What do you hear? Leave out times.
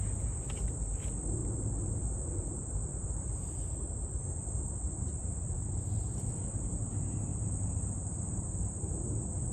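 A steady, high-pitched chorus of insects drones without a break, over a low rumble.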